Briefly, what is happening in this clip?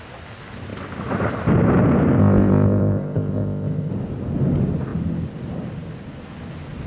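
Rolling thunder over steady rain.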